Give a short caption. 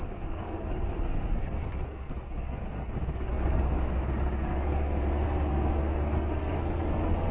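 Air-cooled Volkswagen flat-four of a Class 5-1600 off-road race car running under load over a rough dirt trail, with scattered knocks and rattles. The engine is running on only three of its four cylinders.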